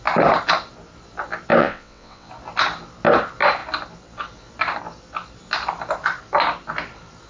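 About a dozen scattered light clicks and knocks of a chainsaw bar wrench (scrench) being picked up off the bench and worked on the saw's side-cover nuts.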